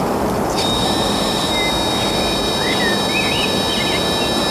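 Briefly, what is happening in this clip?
Jet airliner on final approach, heard from a distance.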